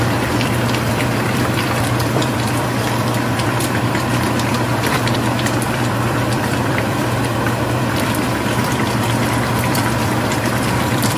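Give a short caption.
Gochujang braised chicken stew (dakbokkeumtang) boiling in a frying pan, a steady bubbling over a constant low hum, with scattered light taps of a knife on a cutting board.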